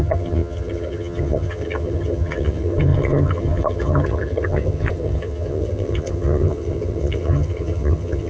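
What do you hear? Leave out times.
Muffled underwater sound through a waterproof camera housing.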